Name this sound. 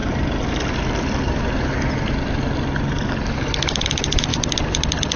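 fishing reel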